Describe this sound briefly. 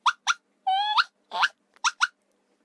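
A girl's voice giving a string of short, very high-pitched yips in imitation of a puppy going "woof woof".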